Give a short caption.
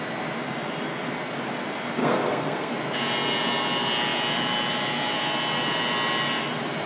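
Polystar Model HA blown film extrusion line running steadily, a constant machine noise with a thin high whine.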